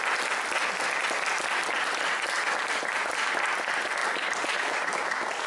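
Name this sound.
audience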